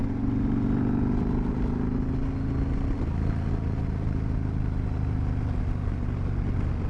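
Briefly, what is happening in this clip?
Motorcycle engine running steadily under way on a downhill ride.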